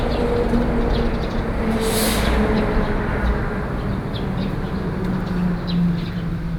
In front of the temple, Traffic Sound, Birdsong sound, Small village
Sony PCM D50+ Soundman OKM II
Yilan County, Taiwan, 26 July 2014, 14:03